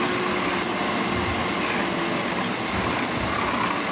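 Electric hand mixer running steadily, its beaters whipping a mixture of instant coffee, sugar and water in a steel bowl.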